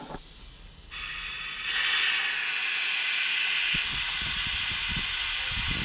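Compressed air hissing from an air line, turned on about a second in and shut off abruptly shortly before the end.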